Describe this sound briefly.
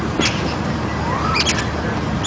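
Birds chirping.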